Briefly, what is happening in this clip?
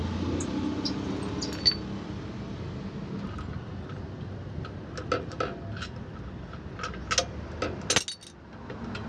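Steel wrench clicking and clinking on the brake shoe adjuster of a Mitsubishi Fuso truck's rear drum brake as the adjuster is tightened: scattered, irregular metallic clicks.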